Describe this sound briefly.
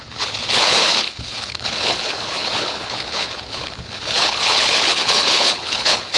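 Typhoon wind and heavy wind-driven rain, coming in surges.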